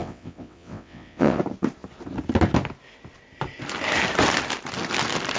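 Plastic storage bin being opened, with a few sharp clicks and knocks from its lid and latches. From about three and a half seconds in comes the crinkling of a plastic zipper bag full of pacifiers being handled.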